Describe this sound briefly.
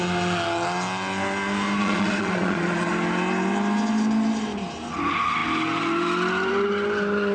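Toyota AE86's four-cylinder engine revving hard on a circuit lap, its pitch climbing and falling, with two sharp drops and recoveries, over continuous tyre squeal from drifting.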